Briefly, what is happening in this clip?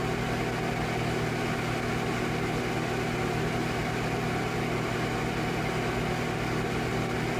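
Electric fireplace running with a steady, faint hum: a few constant low tones over an even hiss, with no crackle.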